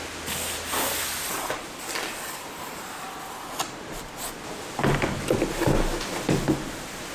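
A plastic car side skirt being handled on a metal-topped table: a scraping slide, then a cluster of knocks and clatters about five to seven seconds in.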